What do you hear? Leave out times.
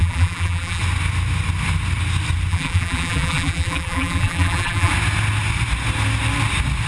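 A drift car's engine revving hard and running loud through a drift run, heard from a camera mounted on the car's bonnet.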